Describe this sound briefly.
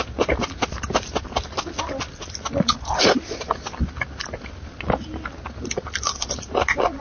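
Close-miked chewing and biting of curried chicken feet, with quick irregular mouth clicks and smacks.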